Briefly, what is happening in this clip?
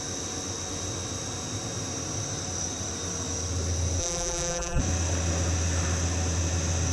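Hurco VMX24t vertical machining centre running, a steady high-pitched whine over a low hum.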